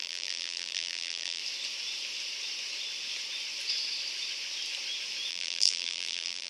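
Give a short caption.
Nature-sound ambience.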